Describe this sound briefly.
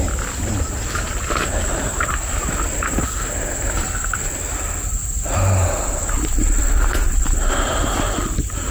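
Steady high-pitched drone of crickets in the grass.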